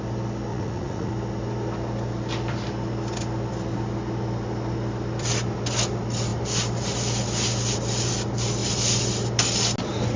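Flour being rubbed by hand through a stainless-steel mesh sieve: a run of quick, scratchy strokes through the second half, with one sharp knock near the end, over a low steady hum.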